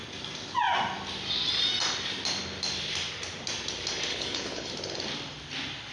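Irregular light taps and knocks on a hard tiled floor, with a brief high cry falling sharply in pitch about a second in.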